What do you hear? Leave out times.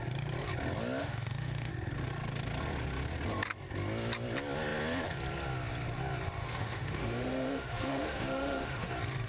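Kawasaki KX250 two-stroke dirt bike engine running hard on a trail ride, its revs rising and falling over and over with the throttle.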